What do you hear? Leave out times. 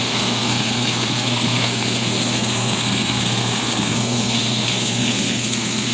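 Sliced steak and vegetables sizzling in a cast-iron skillet, a steady frying hiss over a low steady hum. One short click late on.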